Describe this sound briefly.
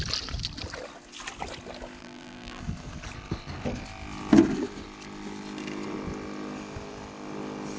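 Bait tank's aerator pump humming steadily, with water bubbling and splashing as a hand stirs among live bluegill bait.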